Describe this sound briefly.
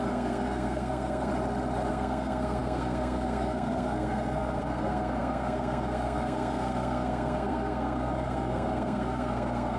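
Diesel engine of a homemade crawler-track tiller running steadily under load as it tills a flooded rice paddy.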